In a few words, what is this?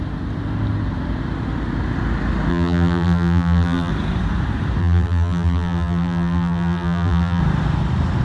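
engine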